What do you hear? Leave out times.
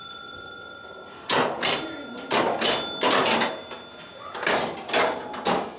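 1966 Gottlieb Cross Town electromechanical pinball machine in play: flippers, bumpers and relays clacking and score reels stepping in bursts of rapid clatter, with its scoring bells ringing on after many of the bursts and quieter moments between.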